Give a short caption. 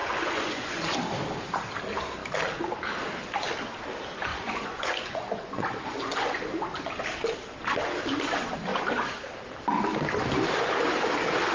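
Canoe paddle strokes in the sea.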